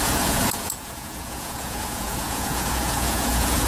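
Two quick computer mouse clicks about a second in, over a steady low background hum.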